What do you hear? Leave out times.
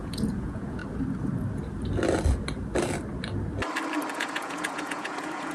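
Granola rattling and clicking lightly as it is poured into a bowl of yogurt, with scattered small clicks.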